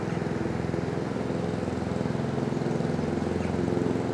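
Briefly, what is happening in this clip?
A motor engine running steadily and growing gradually louder.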